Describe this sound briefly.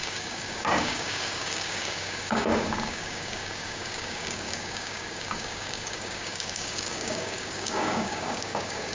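Ricotta fritters (syrniki) sizzling in melted butter in a nonstick frying pan over low heat, a steady sizzle full of fine crackles.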